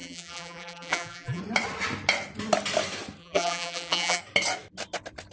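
Metal spoon scraping thick pickle gravy out of a pan and clinking against a steel wire-mesh strainer as the mixture is pushed into it to strain out the juice. It is a run of scrapes and clinks, quickest near the end.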